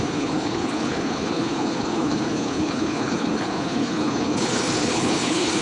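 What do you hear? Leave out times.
Plywood veneer glue spreader running, its rollers and drive giving a steady mechanical drone.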